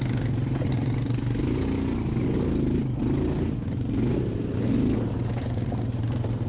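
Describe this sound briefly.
ATV engine running at a steady pace heard from the machine itself as it is ridden over a rough, muddy dirt trail, with knocks and rattles from the bumps.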